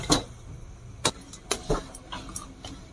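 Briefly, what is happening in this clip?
Metal spatula and steel plate clinking and knocking against a metal kadhai as pieces of fried fish are slid into the curry and stirred.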